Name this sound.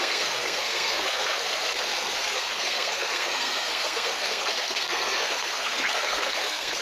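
river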